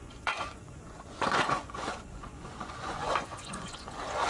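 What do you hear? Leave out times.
Knife cutting through the shell of a cooked king crab: a quick run of sharp clicks and cracks. Later come a few louder, longer cracking and wet squelching sounds as the shell is pried apart by hand.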